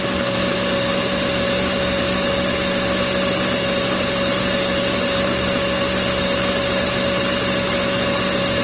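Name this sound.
stand mixer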